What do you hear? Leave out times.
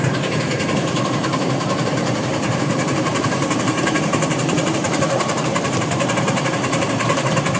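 Miniature steam locomotive working a passenger train: its exhaust chuffs fast and steadily, mixed with the rattle of wheels on the track.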